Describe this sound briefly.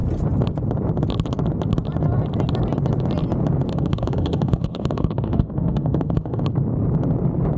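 Handlebar-mounted Insta360 action camera rattling in a loose mount as the mountain bike rides over rough dirt and grass: a dense clatter of small knocks over a steady low rumble.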